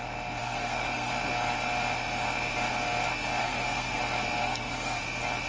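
Split-system heat pump outdoor unit running in cooling mode: a steady compressor hum and fan noise with a constant high whine.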